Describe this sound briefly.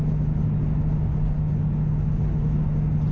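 Kenworth W900L semi truck cruising at highway speed, heard from inside the cab: a steady engine drone with a constant low hum over road rumble.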